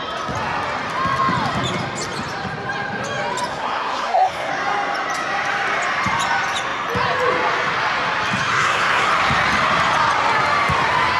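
Basketball bouncing on a hardwood gym floor amid a game, with sneaker squeaks and spectator voices. The crowd noise builds over the last few seconds.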